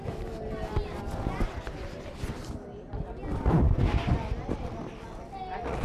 Soundscapes > Urban
AMB EXTERIOR terraza heladeria frente iglesia Peniscola Viva los novios 250607
Exterior ambience having a drink in a bar, next to Peñíscola's church (next to the castle). The family of the bride aproaches and takes a seat during the recording, then, someone yells "VIVA LOS NOVIOS!". Recorded using the interanal mics of the Sony PCM M10 (with Rycote windfur), hidden inside a backpack, with capsules/fur poking out. You can hear me and my family speaking in a closer term, mixing English and Spanish languages.
heladeria, crowd, sillas, vivalosnovios, peniscola, bar, jaleo, field-recording, exterior, people, ambience, gente, walla, boda